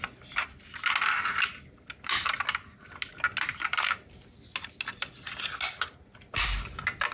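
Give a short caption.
Die-cast toy ambulances being handled: scattered light clicks and taps of small metal and plastic parts.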